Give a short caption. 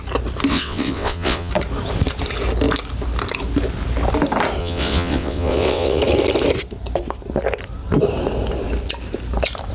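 Eating kimchi stew ramen.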